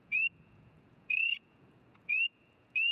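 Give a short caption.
Spring peeper calling.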